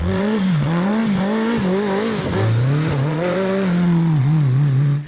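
BMW K100 1000cc inline-four engine in an off-road trophy kart, revving up and down repeatedly as the kart is driven, cutting off near the end.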